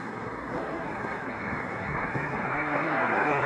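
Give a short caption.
Street traffic.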